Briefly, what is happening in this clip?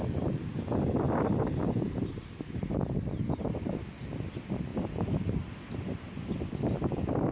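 Outdoor ambience.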